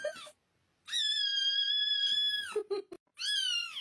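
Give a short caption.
A kitten meowing loudly in high-pitched, drawn-out cries. There are two long cries.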